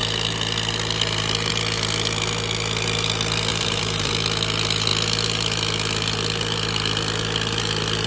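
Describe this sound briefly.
Massey Ferguson 240 tractor's three-cylinder diesel engine running steadily under load, pulling a harrow through wet mud.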